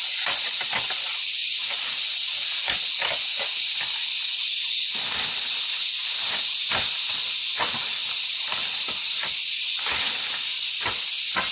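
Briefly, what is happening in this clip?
Steady high-pitched drone of forest insects.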